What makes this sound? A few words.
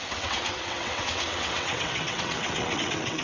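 electric train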